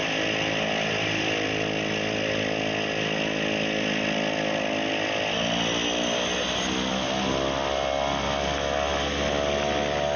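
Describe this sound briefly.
Single-engine skydiving plane's engine and propeller running at idle.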